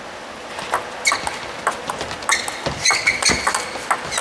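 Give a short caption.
Table tennis rally.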